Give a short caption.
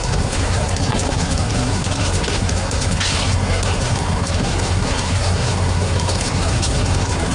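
Chorizo sizzling and crackling as it fries in a pan.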